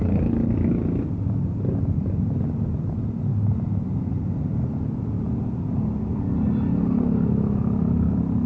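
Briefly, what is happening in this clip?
Low, steady rumble of motor vehicle engines, city traffic running on.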